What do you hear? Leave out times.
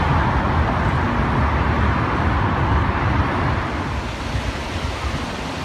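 Steady hiss of rain falling over a city.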